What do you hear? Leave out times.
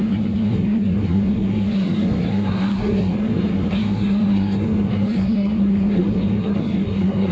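Steady low drone of a train's diesel engine, one even hum that does not change.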